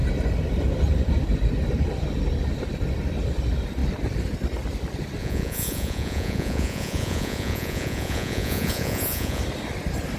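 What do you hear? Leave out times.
Freight train of gondolas and covered hopper cars rolling past with a steady rumble and clatter of steel wheels on the rails.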